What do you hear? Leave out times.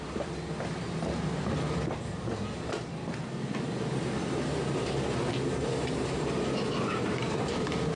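Steady low rumbling with scattered clicks and knocks, the sound of walking down an airport jet bridge to board an airliner.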